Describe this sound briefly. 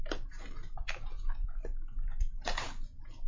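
2021 Bowman Draft Jumbo baseball card packs being opened and the cards handled.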